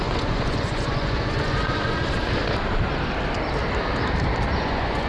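Riding noise from an e-bike moving along a city road: a steady rush of wind and tyre noise, with a few light knocks and rattles from the bike and faint thin whining tones that come and go.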